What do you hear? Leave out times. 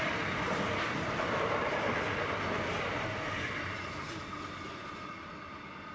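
Loaded container wagons of a freight train rolling past close by, with a steady clickety-clack of wheels over the rail joints.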